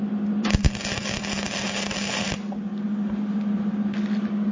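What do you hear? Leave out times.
Hobart 140 wire-feed MIG welder running flux-core wire, its arc crackling and sputtering in repeated trigger bursts while plug welds are laid into sheet steel.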